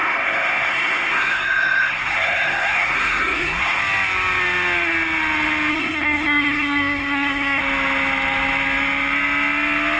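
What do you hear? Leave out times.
Suzuki GSX-R750 inline-four engine running hard at track speed.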